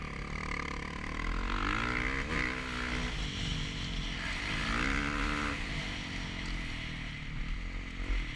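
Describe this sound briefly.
Dirt bike engine heard from on board, its pitch rising and falling again and again as the rider works the throttle around the track.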